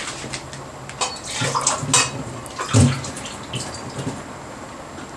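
Warm water being poured out of a glass, with a few sharp clinks and knocks, the loudest about two seconds in.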